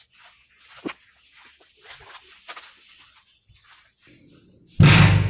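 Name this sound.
thump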